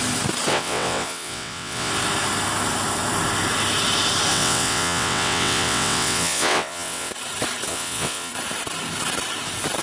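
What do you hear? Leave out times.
Fiber laser cutting machine cutting sheet metal: the cutting head's gas jet gives a loud, steady hiss over a steady hum, breaking off briefly a few times.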